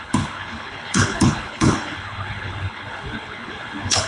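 Sharp clicks of someone working a computer, four within the first two seconds and a louder one near the end, over a faint room hiss.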